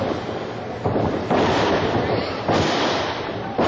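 A run of loud, sharp impacts about one every 1.2 seconds, each followed by a long echo in the large hall: a softer one about a second in, then three strong ones.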